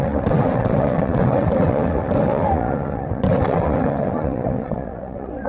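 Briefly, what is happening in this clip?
Daytime fireworks display: dense, rapid runs of sharp firework bangs and crackle.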